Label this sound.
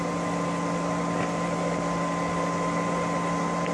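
recording hiss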